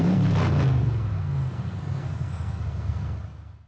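Car engine revving up and dropping back once, with a short hiss just under a second in, then a steady run that fades out toward the end.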